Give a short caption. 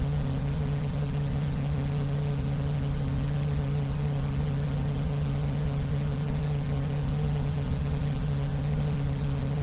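Steady electrical mains hum: a low, constant buzz made of several fixed tones over faint hiss, unchanging throughout.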